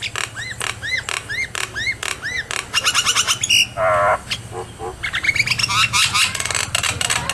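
Caged common myna calling in a varied run. It gives a series of arched whistled notes about two a second, then rapid clicking notes, a short harsh croak, and a fast chatter of notes near the end.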